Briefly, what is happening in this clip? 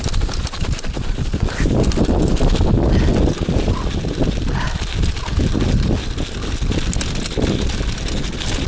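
Mountain bike ridden over packed snow.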